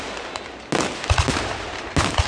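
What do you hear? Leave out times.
Weco professional fireworks display: aerial shells bursting in a fast, irregular run of sharp bangs.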